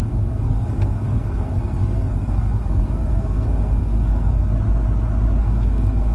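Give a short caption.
Mercedes-Benz car heard from inside the cabin, driving slowly on a snow-covered road: a steady low rumble of engine and tyres.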